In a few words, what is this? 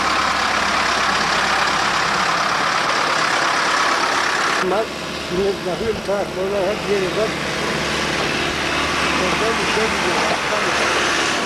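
tractor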